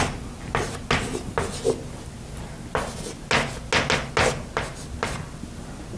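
Chalk writing on a chalkboard: a run of short taps and scratchy strokes as characters are written, in quick clusters with a brief pause of about a second near the middle.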